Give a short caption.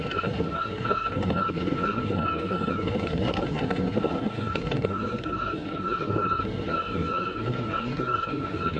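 Steady rumble of a vehicle in motion with wind on the microphone, and a thin, high, rapidly pulsing whine throughout.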